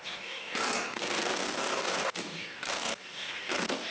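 Cordless power tool running in several short bursts, the longest about a second, as it drives in the bolts that hold the HVAC box to the firewall.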